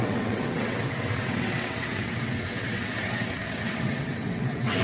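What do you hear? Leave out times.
A model train running on the layout's track: the miniature locomotive's electric motor and the wagons' wheels make a steady rolling rattle on the rails, with a thin high whine underneath.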